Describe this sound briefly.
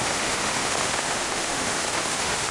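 Heavy rain falling steadily on rooftops and concrete, a dense, even hiss.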